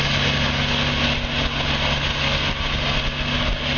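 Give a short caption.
Kubota 1.5-litre three-cylinder diesel engine of a Hustler 3400 front-deck mower, running at a steady speed as the mower drives across the lawn.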